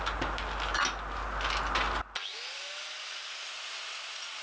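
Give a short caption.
Angle grinder grinding surplus weld flat on a steel plate welded to an anvil: a steady high-pitched whine with the rasp of the disc on steel, dipping briefly a few times as the pressure eases.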